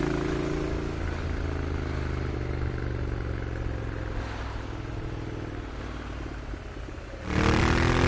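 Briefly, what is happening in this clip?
Honda NC750X motorcycle's parallel-twin engine and exhaust under way, its pitch climbing and dropping with the throttle and gear changes.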